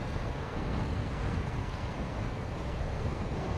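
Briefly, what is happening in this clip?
Wind rushing over the camera microphone of a moving bicycle: a loud, steady rumbling hiss.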